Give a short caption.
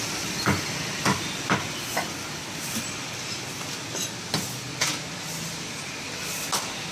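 Meat cleaver chopping chicken on a wooden tree-stump block.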